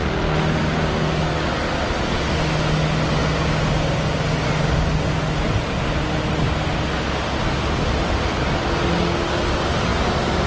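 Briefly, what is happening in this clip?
Pitts biplane's piston engine and propeller droning as the plane flies aerobatics.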